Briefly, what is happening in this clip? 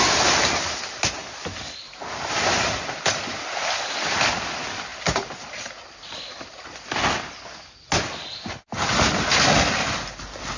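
Leafy branches and undergrowth rustling as they are pulled and dragged by hand.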